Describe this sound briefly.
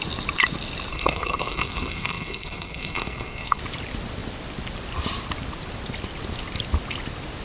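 Water sloshing and dripping around an underwater camera housing at the sea surface, with scattered sharp knocks and clicks from handling the speared fish and gear.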